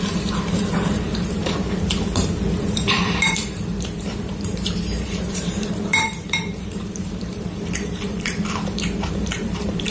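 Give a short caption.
Metal spoon and fork clinking and scraping against a glass bowl while noodles are stirred and scooped, with a few sharper clinks standing out, over a steady low hum.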